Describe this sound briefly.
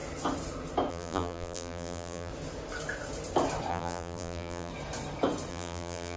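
Water from a shower head spraying in a thin, weak trickle of jets, with a few light knocks. The flow is a tiny fraction of normal, the fault of a new Kohler 8304 thermostatic shower valve whose internal stops are fitted with their tabs turned the wrong way.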